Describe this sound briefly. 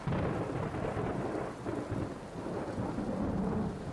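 Thunderstorm with rain falling steadily, broken by several sharp thunderclaps that roll on into long low rumbles.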